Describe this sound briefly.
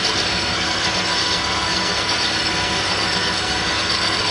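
Metal lathe switched on and running steadily, spinning an end mill in its chuck to mill a slot in a brass bar on a milling attachment.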